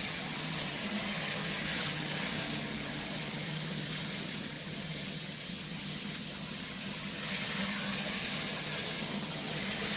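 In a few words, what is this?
race car engine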